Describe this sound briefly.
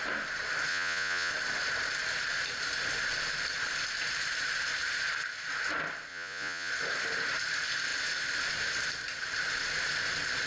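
Heavy rain falling steadily, a dense, even hiss with fine patter.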